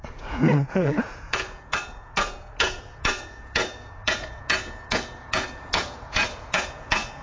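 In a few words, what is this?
hammer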